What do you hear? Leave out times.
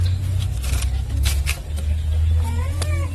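A cat meows.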